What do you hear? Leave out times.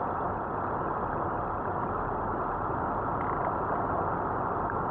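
Steady engine and road noise inside a moving car's cabin.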